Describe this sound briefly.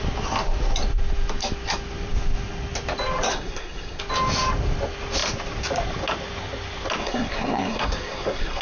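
Brother Innov-is embroidery machine stitching.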